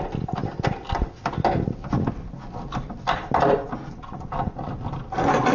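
Irregular faint clicks and knocks of a screwdriver working at a stripped, rusted-on screw in old cabinet hardware, with a few sharper clicks in the middle.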